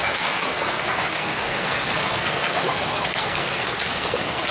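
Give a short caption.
Shallow rocky stream running over and between boulders: a steady sound of flowing water.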